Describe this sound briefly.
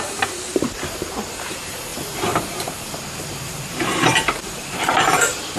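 A heavy metal engine-and-pump unit is set down and shifted on a wooden table.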